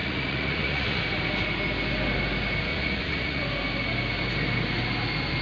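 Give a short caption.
Steady mechanical hiss with a thin, high-pitched whine, from running machinery.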